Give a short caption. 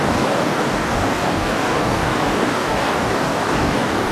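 Steady rush of falling water from the Sendan-todoroki falls, a 70 m waterfall, and the cascades of its rocky stream, an unbroken even roar.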